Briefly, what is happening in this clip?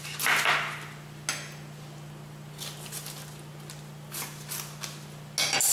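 Kitchen knife cutting the core out of a Napa cabbage on a cutting board: a few scattered crisp cuts and knocks of the blade.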